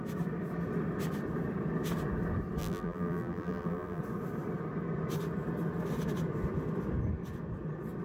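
A steady mechanical hum, with scattered light clicks and taps as a pizza peel is slid under a pizza on a pellet grill's metal grates and the pizza is lifted off.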